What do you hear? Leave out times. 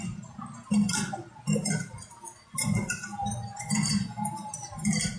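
Wire whisk stirring a milk mixture in a white bowl.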